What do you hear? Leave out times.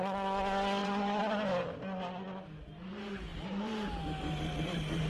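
Turbocharged four-cylinder rally cars, a Toyota Yaris WRC among them, driven flat out past the roadside one after another. The engines rev hard, their pitch climbing and dropping again and again through gear changes and lifts.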